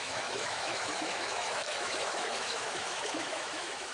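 Running water: a stream trickling and splashing steadily, the recorded water sound that the installation plays along with its projected water footage.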